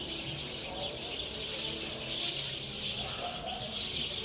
Gyumri, Arménie - Sparrows
In the main pedestrian road of Gyumri, a tree has one thousand sparrows. On the evening, it makes a lot of noise !